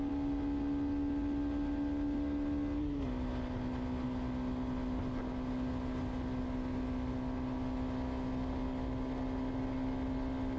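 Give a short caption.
Yamaha XSR125's single-cylinder four-stroke engine running steadily at cruise, over a low rush of wind and road noise.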